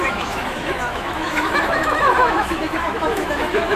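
Diners' chatter: several voices talking at once in an indistinct babble.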